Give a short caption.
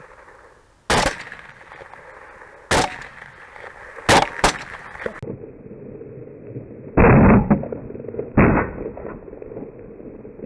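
Rifle shots fired at night at hogs and other animals through a thermal scope.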